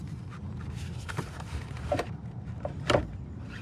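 A car battery being set down into its tray in the engine bay: a few light knocks of the plastic battery case against the tray and surrounding parts, the loudest about three seconds in.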